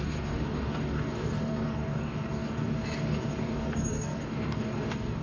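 Diesel engine of a JCB JS220 tracked excavator running steadily with an even low hum, with a few faint clicks over it.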